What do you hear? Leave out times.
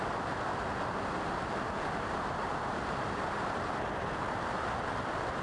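Steady rush of wind and road noise from a Porsche GT3 RS Cup car driving at speed, picked up by a camera on its front hood.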